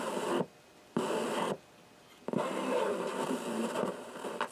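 Single-tube superregenerative FM receiver heard through its speaker while its tuning knob is turned: hissy audio with faint station sound drops out to silence twice and comes back, each return starting with a click, and a sharp click comes near the end. The receiver is quite unstable and tunes fast.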